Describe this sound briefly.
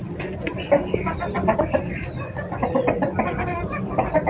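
Domestic chickens clucking in short, scattered calls.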